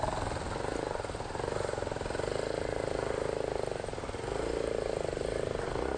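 A vehicle's engine working as it climbs a steep off-road slope, its sound swelling and easing off twice.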